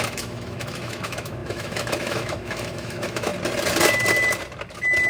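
Oat mixture being scraped and knocked out of a stainless steel pot into a lined baking pan: a busy run of scraping and clattering. About four seconds in, a microwave starts beeping, a steady high tone about half a second long, sounding twice about a second apart.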